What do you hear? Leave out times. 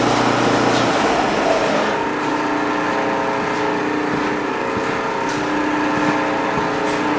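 Acra Mill vertical milling machine running: a steady motor hum made of several pitches.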